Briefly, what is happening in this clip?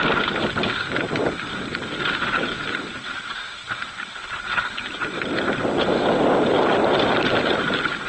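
Bicycle riding downhill on a forest dirt trail: tyres rolling over the ground and the bike rattling, with many small clicks over bumps. Wind on the microphone rises and falls in long swells with speed.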